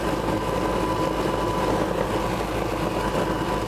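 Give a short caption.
Minimax ultralight's engine and propeller running loudly as the plane rolls out on the grass after landing, the engine note sinking lower.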